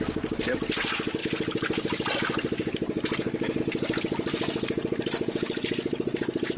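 A small engine running steadily with a fast, even pulse, with short splashy water sounds and clicks over it.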